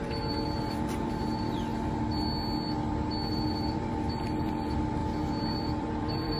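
Steady hum of an egg incubator's fan and motor, with a faint high tone that repeats about once a second.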